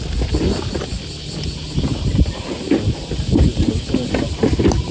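Gear being rummaged and handled in the back of a van: scattered, irregular knocks and light clatter, with a sharp click about four and a half seconds in.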